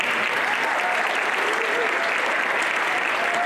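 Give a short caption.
An audience applauding loudly and steadily.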